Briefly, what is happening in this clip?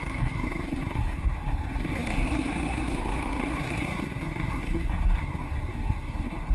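Dirt bike engine running hard on a rough trail, its pitch rising and falling as the throttle opens and closes, with frequent knocks and rattles from the bike over the ground.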